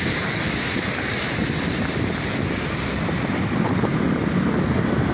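Steady rushing noise, with wind buffeting the microphone.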